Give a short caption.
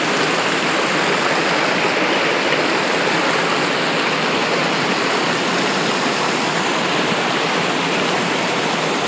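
Creek water rushing steadily through whitewater rapids over boulders.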